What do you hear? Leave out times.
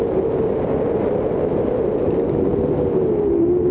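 Loud wind rushing over an action camera's microphone in tandem paraglider flight.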